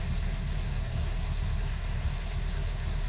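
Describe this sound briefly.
Chevrolet Celta's four-cylinder engine idling steadily with its rebuilt alternator, whose bearings run smooth without the bearing noise that mud had caused.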